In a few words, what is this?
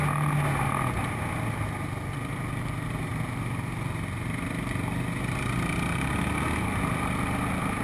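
ATV engine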